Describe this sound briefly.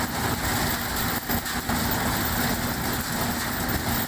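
Chickpea threshing machine running steadily: a loud, continuous mechanical din with a steady low hum under it.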